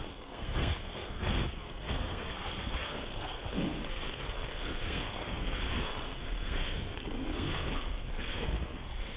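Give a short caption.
Hailstorm with wind buffeting a handheld action camera's microphone: a loud, steady rushing noise broken by frequent knocks and crunches as the camera moves over hail-covered ground.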